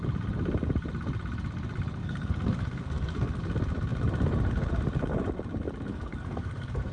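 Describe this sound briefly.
Two-wheel walking tractors' single-cylinder diesel engines chugging under load as they pull trailers of rice sacks through mud.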